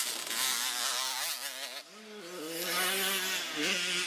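Small dirt bike's engine revving hard as it passes close by, its pitch jumping rapidly up and down with the throttle. After a brief dip about two seconds in, an engine holds a steadier note.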